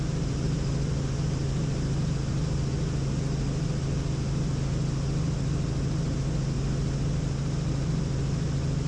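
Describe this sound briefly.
Helicopter in flight: steady, unbroken engine and rotor drone.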